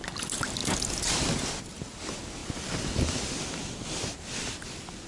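A roach is pulled by hand out of an ice-fishing hole and handled. There is a burst of splashing and sharp rustling in the first second and a half, then softer rustling as the fish is held.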